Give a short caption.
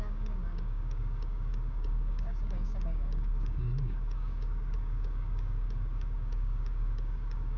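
Steady low rumble of a car driving at road speed, the engine and tyre noise heard from inside the cabin.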